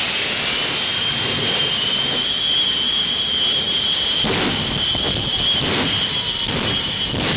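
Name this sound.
jet engine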